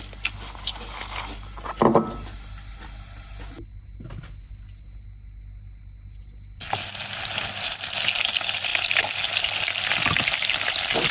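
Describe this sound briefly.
Garlic cloves, lemongrass stalks and ginger frying in a saucepan of hot oil.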